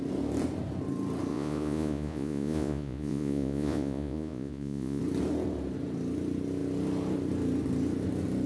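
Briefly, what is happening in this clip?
Rusi KRY 150's single-cylinder four-stroke engine running through an aftermarket Norifumi Rocket 4 exhaust.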